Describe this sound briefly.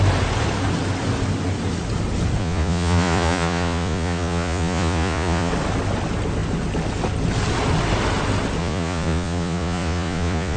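Wind rushing over the microphone and sea water washing against a moving wooden fishing boat, surging in gusts a few times, with a low engine drone under it.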